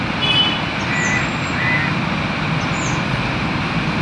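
Outdoor background with birds giving short, high, falling chirps about every two seconds over a steady hiss.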